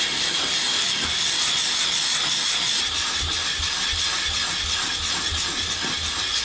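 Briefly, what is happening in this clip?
Sole of a Stanley 75 bullnose plane rubbed back and forth on wet sandpaper to flatten it.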